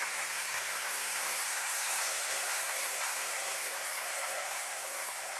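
Thin disc of maida dough deep-frying in hot ghee in a kadhai: a steady, even sizzle of bubbling fat.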